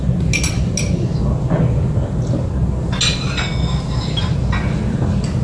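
Steady low room hum with scattered light clinks and ticks, one sharper clink about halfway through.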